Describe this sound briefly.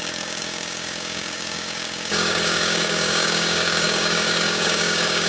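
Mamod model steam engines running steadily at speed, each with its oscillating brass cylinder driving a spinning flywheel: first a Mamod MM2.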